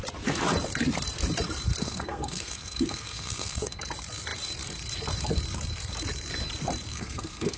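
Water lapping and trickling against a small boat's hull, with scattered light, irregular knocks.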